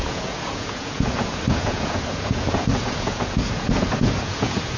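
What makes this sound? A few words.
whiteboard marker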